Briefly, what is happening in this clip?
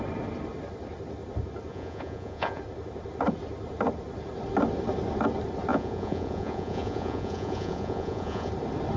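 Vehicle engine running steadily.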